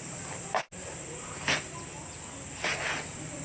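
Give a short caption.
Steel trowel scraping and scooping through dry cement-and-sand mix in a plastic basin, in short gritty strokes at irregular intervals, over a steady high-pitched background tone.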